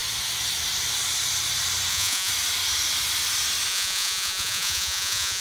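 Small steam switcher locomotive blowing steam from low at the front, around the cylinders: a loud, steady hiss, with a low rumble underneath.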